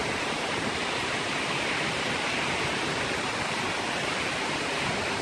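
Heavy rain falling, a steady even hiss with some low wind rumble on the microphone.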